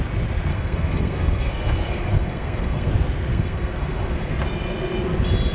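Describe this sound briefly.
Steady low rumble of outdoor street ambience.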